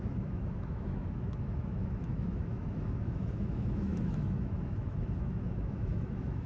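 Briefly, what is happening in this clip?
Steady low rumble of a car being driven: road and engine noise with no letup.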